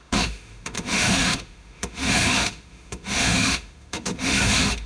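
Chainsaw file rasping across the cutter teeth of a chainsaw chain, sharpening them: five even push strokes, about one a second.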